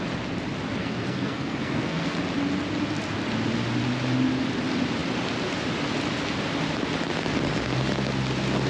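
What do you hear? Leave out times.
Heavy rain falling steadily on pavement and street.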